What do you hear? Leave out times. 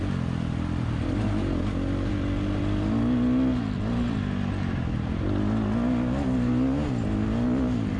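Off-road dirt bike engine revving up and down over and over as the throttle is rolled on and off, heard from on board the bike.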